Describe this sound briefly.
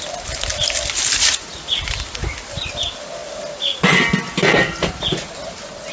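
Steel lid of a bullet-style charcoal smoker clanking as it is handled and set back on the smoker body.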